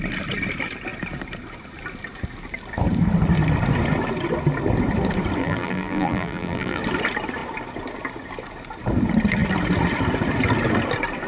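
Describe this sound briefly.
Underwater bubbling from a rebreather diver's vented breathing gas.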